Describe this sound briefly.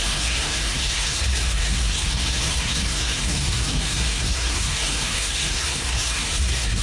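Simulated thunderstorm: a steady rain-like hiss over a continuous low rumble, with no distinct thunderclaps.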